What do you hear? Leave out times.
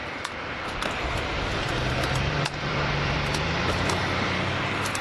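Stunt scooter wheels rolling on skatepark concrete, a steady rolling noise, with three sharp knocks of the scooter striking the ground.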